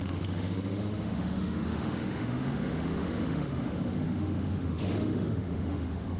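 Cruiser motorcycle engines running as the bikes ride slowly past, with the engine pitch rising about two seconds in.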